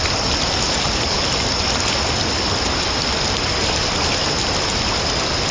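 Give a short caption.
Hoh River running over gravel: a steady, even rush of flowing water.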